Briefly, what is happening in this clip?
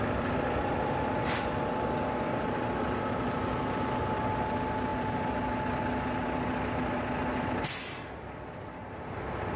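Heavy diesel truck machinery of a concrete pour, a concrete pump truck and a ready-mix mixer truck, running steadily with a constant drone and a steady whine.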